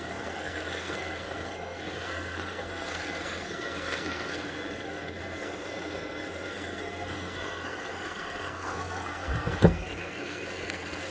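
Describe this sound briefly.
Handheld gas torch burning steadily as its flame heats a rusted nut and bolt to free them. Three loud knocks break in.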